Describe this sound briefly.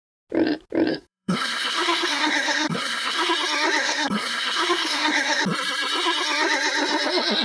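A run of farm-animal sound clips: a pig grunting in two quick pairs.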